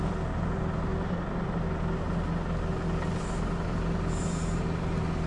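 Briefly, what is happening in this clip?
Heavy diesel machine's engine running.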